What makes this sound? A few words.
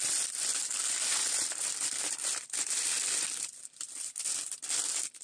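plastic bag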